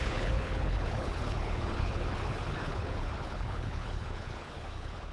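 Ocean surf washing onto a sandy beach, with wind rumbling on the microphone. It fades out gradually near the end.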